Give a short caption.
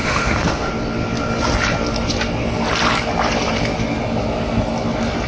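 Splashing in shallow muddy water.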